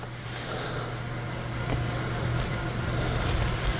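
A steady low hum under faint handling noise and small ticks as a thin steel dropper-post cable is fed by hand through a small fitting, with one sharp click right at the start.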